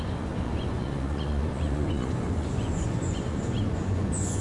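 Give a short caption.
Outdoor city ambience.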